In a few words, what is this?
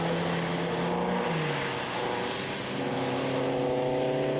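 race car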